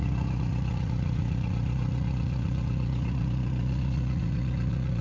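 Yamaha four-stroke outboard motor, cowling off, idling steadily.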